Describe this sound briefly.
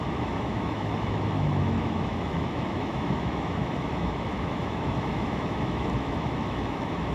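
Steady road noise inside a moving car's cabin: tyres on pavement and the engine's low hum, with no sudden sounds.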